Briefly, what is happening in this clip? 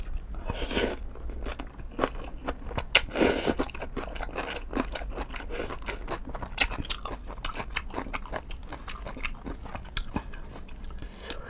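Close-miked eating: steady wet chewing and crunching of napa cabbage kimchi and noodles. A few louder noodle slurps stand out, about five of them spread through the clip.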